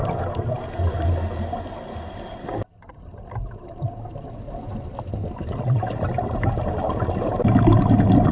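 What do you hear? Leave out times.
Muffled underwater sound on a scuba dive: gurgling, rumbling bubbles from a diver's regulator over a steady hum.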